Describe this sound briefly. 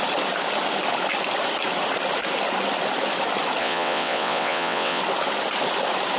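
Steady rushing of a river.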